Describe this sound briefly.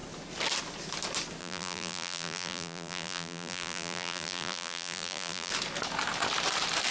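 Thin clear plastic bag crinkling and rustling in irregular bouts, with short pauses between them, as a cat rolls and rubs its head inside and against it.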